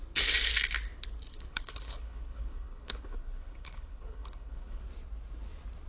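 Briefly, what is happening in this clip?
Close-miked eating and food-handling sounds.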